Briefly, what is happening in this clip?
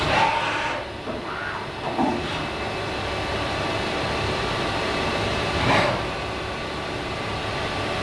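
CNC rotary transfer machine cutting a brake master cylinder body: a steady whir and hiss of spindles and coolant.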